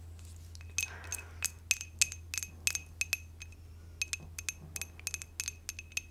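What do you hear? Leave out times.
Long acrylic fingernails tapping fast on a ribbed glass candle jar, each tap ringing briefly, with a few longer scratching strokes along the glass.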